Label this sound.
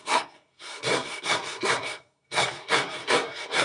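handsaw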